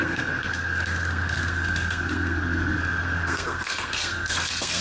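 Cicada chorus droning steadily at one high pitch, with a low steady hum beneath it. From about three to four and a half seconds in comes a cluster of sharp snaps and crackles as dead twigs and branches are broken off in the tree canopy.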